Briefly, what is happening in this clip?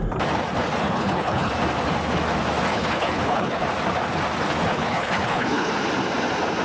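Heavy quarry machinery at work: a dense, steady rumble and rattle of diesel earthmoving equipment and rock being handled.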